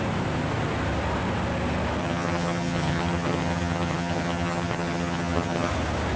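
Steady low rumble of vehicle engines running, holding level without a break or change.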